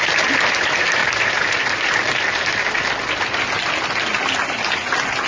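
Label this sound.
crowd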